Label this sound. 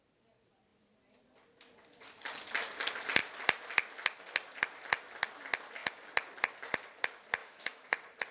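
applause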